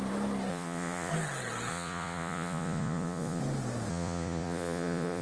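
An off-road 4x4's engine running under load, its revs rising and falling. The pitch drops about a second in, sags again near the end, then picks back up.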